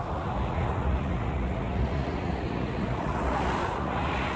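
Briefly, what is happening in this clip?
Steady hum of road traffic in the background, with a low rumble and no clear single event.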